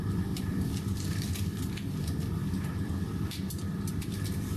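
Pork steaks sizzling on a charcoal grill, with scattered crackles of fat over the coals above a steady low rumble.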